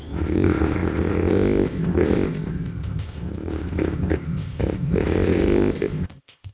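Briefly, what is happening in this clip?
Yamaha NMAX 155 scooter's single-cylinder four-stroke engine running while riding, its pitch rising and falling with the throttle.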